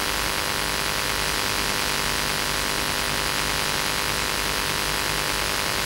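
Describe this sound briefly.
Steady static hiss with a constant electrical mains hum underneath, unchanging throughout, with no speech audible.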